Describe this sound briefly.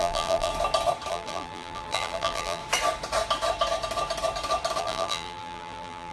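A spoon stirring in a bowl.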